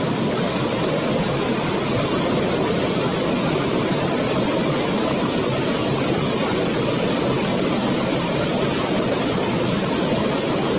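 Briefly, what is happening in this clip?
A shallow rocky stream running: a steady, even rush of water.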